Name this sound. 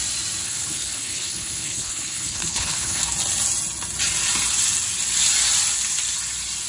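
sizzling meat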